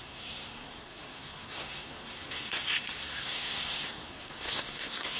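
Sheets of paper being handled and shuffled: faint soft swishes at first, then a run of crisp rustles and small clicks in the second half.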